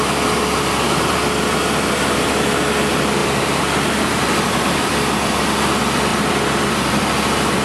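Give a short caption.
Cessna 172 Skyhawk II's piston engine and propeller droning steadily in flight, heard inside the cabin. A constant pitched hum sits over a wide rush of air noise.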